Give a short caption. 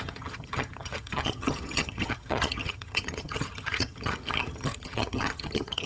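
Close-miked eating sounds: a person chewing and biting into crisp food, with many irregular crunches.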